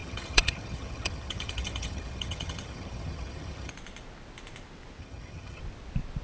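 Several short bursts of airsoft rifle fire, each a quick string of sharp cracks, with a louder single crack about half a second in. A dull thump comes near the end.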